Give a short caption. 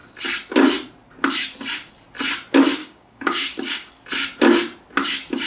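Small 9-gram RC servo whirring in short bursts as it swings the boat's rudder back and forth.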